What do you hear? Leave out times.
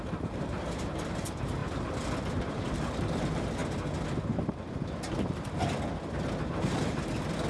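Engine and road noise inside the cab of a 1970s Ford pickup truck as it is driven: a steady low rumble.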